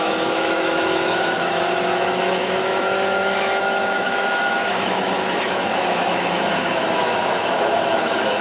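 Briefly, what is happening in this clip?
Honda Hornet 900's inline-four engine heard from on board the motorcycle at speed, its pitch rising and falling repeatedly as the rider accelerates and backs off through the corners, under a steady rush of wind on the microphone.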